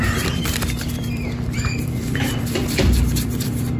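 Pokémon trading cards sliding and rubbing against each other as a freshly opened pack is flipped through by hand, with a sharper card click about three seconds in.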